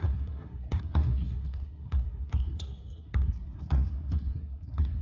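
Basketball dribbled on a wooden gym floor, about eight sharp bounces at an uneven pace, with a couple of short sneaker squeaks about three and four seconds in.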